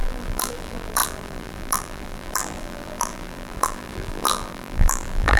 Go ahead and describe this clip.
Sound effects > Human sounds and actions
Clicking with Tongue
Click, Human, Snap